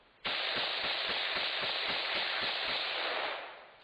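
Rifle firing a rapid burst, about four shots a second for roughly two and a half seconds, the reports ringing on briefly after the last shot.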